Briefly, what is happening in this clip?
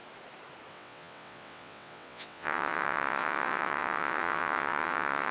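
A small campfire of twigs and sticks burning with a soft steady hiss and a single snap.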